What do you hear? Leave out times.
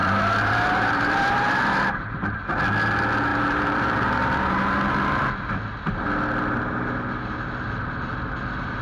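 Vintage Bentley racing car's engine under hard acceleration, heard from on the car.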